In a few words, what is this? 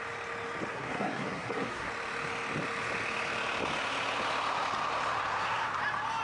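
truck engine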